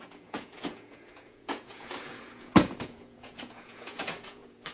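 A string of sharp metallic clicks and knocks from a wire dog crate being handled as a trout is put in, with a brief rustle about two seconds in. The loudest knock comes about three seconds in.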